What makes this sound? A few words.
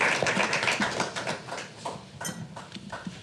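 applause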